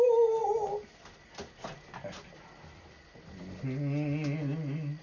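A man's voice sliding up into a long, high falsetto note that sags slightly before it stops, followed by a few light kitchen clicks. Near the end he hums a low, wavering note for over a second.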